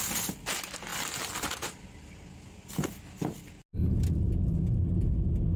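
Plastic bags crinkling and rustling as food is packed into a polystyrene cooler box. About three and a half seconds in, this cuts to a car's steady low road and engine rumble heard from inside the cabin.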